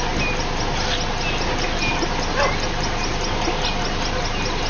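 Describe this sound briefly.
Bush ambience of wild animal sounds.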